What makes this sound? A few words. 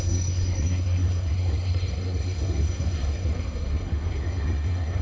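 commuter train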